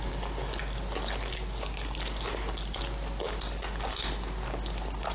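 A mouthful of sushi roll being chewed: irregular small wet clicks and soft crunches, the loudest about three and a half seconds in.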